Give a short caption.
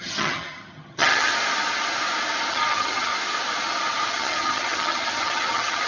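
Spot-welding tip dresser on a pneumatic swivel arm.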